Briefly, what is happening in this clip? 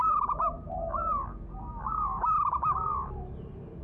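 Zebra dove (perkutut) cooing.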